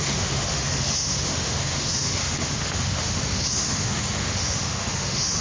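Forest ambience: a short, high chirp that rises in pitch repeats about once a second over a steady low hum.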